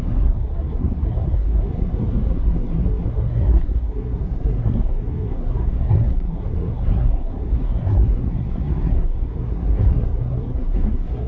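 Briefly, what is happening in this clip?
Steady low rumble of road and tyre noise heard from inside a moving car, with frequent faint irregular ticks over it.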